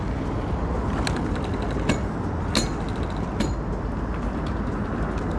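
Begode Master electric unicycle's soft stock shock absorber bottoming out with four sharp metallic clangs as the wheel drops down steps, over a steady rolling noise; the third clang is the loudest. The shock is fully compressing on each bump.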